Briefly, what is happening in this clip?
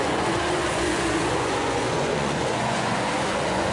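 A pack of super late model dirt-track race cars running at racing speed, their V8 engines loud and continuous, with the engine notes rising and falling as the cars go through the turns and pass by.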